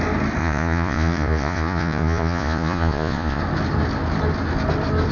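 Tourist road train driving along steadily, heard from aboard one of its open carriages: an even, low engine hum with the rumble of its wheels on the road.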